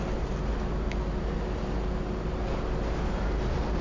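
A steady low rumbling noise with a faint hum over it.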